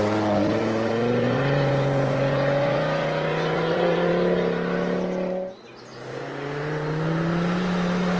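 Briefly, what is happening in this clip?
Ford Focus ST hill-climb car's turbocharged five-cylinder engine revving hard up through the gears and easing off into hairpins, its pitch repeatedly climbing and dropping.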